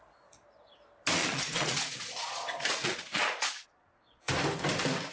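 Sledgehammer smashing down on a computer keyboard lying on top of a Bosch washing machine: a sudden loud crash of breaking plastic and the machine's top giving way, with pieces clattering, about a second in. A second loud crash follows after a short pause, near the end.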